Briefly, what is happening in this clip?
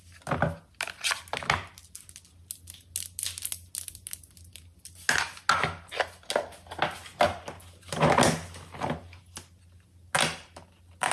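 Bubbles of a silicone pop-it fidget toy being pushed in by fingers.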